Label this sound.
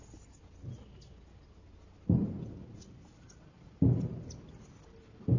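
monkey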